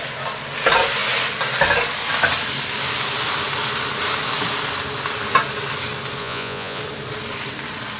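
French beans sizzling in hot oil in a wok as a metal ladle stirs and scrapes them, with a few sharp knocks of the ladle on the pan. The beans are being seared over high heat until their surfaces blister and brown. The sizzle eases a little near the end.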